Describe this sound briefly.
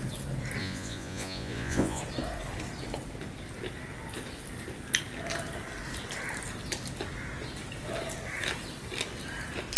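Close-up eating sounds: wet chewing, lip smacks and small irregular clicks as rice and curry are eaten by hand, with fingers mixing and scraping rice on a steel plate.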